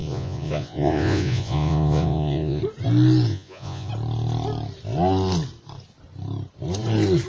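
Hyenas attacking a hippopotamus: four short moaning calls that rise and fall in pitch, with lower growling between them.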